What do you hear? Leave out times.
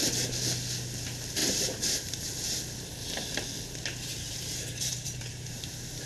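Fire hose nozzle spraying a water stream onto burning fire, hissing in repeated surges as the water hits the flames and turns to steam, with scattered sharp pops and crackles and a steady low hum underneath.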